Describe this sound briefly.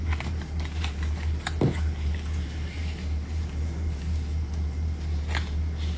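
Light handling clicks and rustles from a small boxed larimar sphere and its plastic bag being moved by hand.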